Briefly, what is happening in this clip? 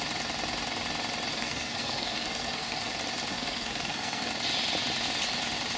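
Stuart Double 10V twin-cylinder model steam engine and its gas-fired vertical boiler running under steam.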